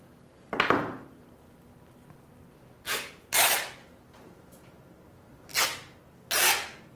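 Something thin being torn by hand, in five short rips.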